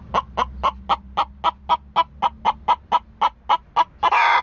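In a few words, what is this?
chicken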